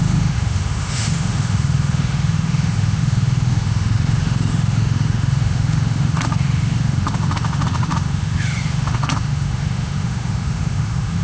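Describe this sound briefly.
A steady low motor drone runs throughout.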